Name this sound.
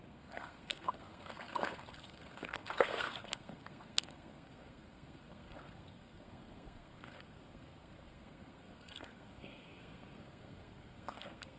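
water splashing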